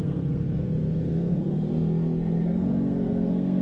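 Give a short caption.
Ported Vespa Matic scooter engine revving while riding.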